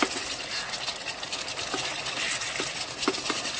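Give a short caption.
Prawns in a watery tauco sauce simmering in a pan: a steady bubbling sizzle.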